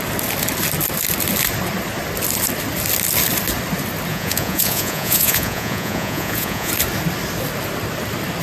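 Crisp snaps, crackles and rustling of fern stems and forest undergrowth being handled, bunched from about half a second in until about seven seconds, over the steady rush of a nearby stream.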